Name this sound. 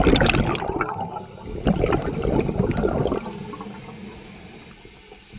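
diver bubbles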